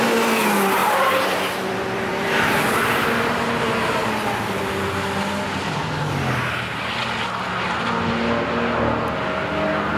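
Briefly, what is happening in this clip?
Several performance cars passing one after another at speed on a racetrack.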